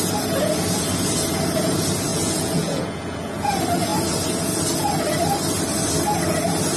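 Lathe running while boring out a motorcycle cylinder: a steady machine noise with a constant tone, and a short warbling squeak coming back about once a second.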